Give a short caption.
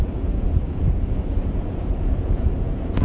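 Wind buffeting the camera microphone: a loud, low rumbling noise with no clear tones.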